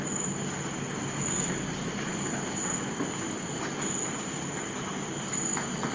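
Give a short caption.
Insects chirping in a steady, high-pitched, pulsing trill throughout.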